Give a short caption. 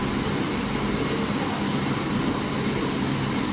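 150W CO2 laser cutting machine cutting 5mm plywood: a steady, even rushing noise with a low hum under it, the blowers and motors of the running cutter.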